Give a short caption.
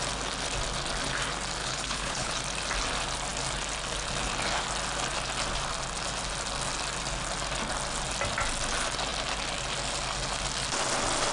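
Beef mince and diced vegetables sizzling in a stainless steel sauté pan as they are stirred.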